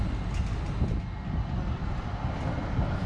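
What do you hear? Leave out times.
Melbourne Z-class tram running along the street, a steady low rumble of wheels and motors.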